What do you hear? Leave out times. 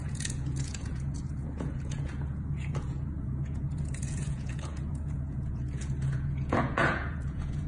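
A utility knife blade cutting and scraping into a bar of soap: short, crisp scrapes and slices come irregularly.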